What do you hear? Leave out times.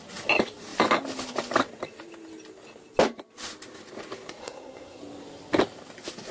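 Plastic garbage bag rustling as disassembled vise parts are taken out of it, with the metal parts clinking and clanking against each other and the bench. Several sharp knocks stand out.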